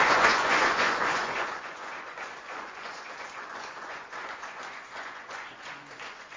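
Audience applauding at the close of a talk: loud, dense clapping that thins out about one and a half seconds in and goes on more softly.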